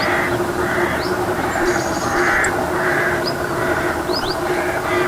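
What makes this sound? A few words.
crow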